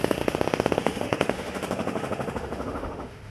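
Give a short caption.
A motor vehicle engine passing close by.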